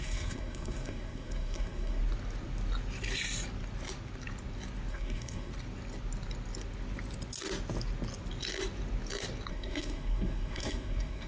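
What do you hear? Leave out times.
A person chewing a mouthful of rice, bacon and scrambled egg close to the microphone, with irregular mouth clicks and smacks.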